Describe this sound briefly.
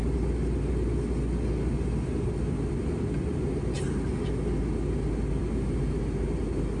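Steady cabin noise of an Airbus A320-232 in flight: an even low rumble of airflow and engines.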